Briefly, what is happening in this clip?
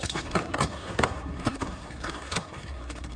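Two Beyblade Burst spinning tops whirring across a plastic stadium floor, with many irregular sharp clacks as they strike each other and the stadium.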